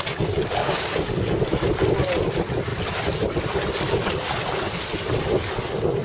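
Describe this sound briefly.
Hobie Tandem Island sailing trimaran moving fast under sail: water rushing and splashing steadily along the hull and outrigger, with heavy wind noise on the microphone.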